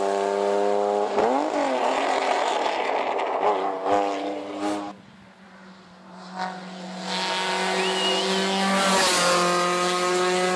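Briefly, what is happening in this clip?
Hill-climb race cars accelerating hard uphill, one after another.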